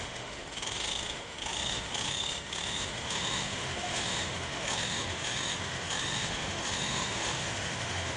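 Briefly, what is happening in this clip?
Diesel engine of a Universal 650 tractor working in the woods.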